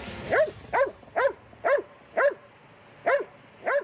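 A trained protection dog barks seven times at a handler's padded bite sleeve during bite work. The barks are sharp and come about two a second, with a short pause after the fifth.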